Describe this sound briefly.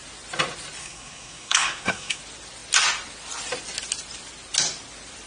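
Pink glitter clear slime being pressed and squished by fingers, giving a dozen or so irregular sharp clicks and pops.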